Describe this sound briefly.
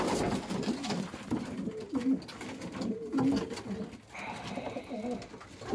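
Racing pigeons cooing in a small wooden loft: many short, low calls overlapping, with scattered clicks and knocks.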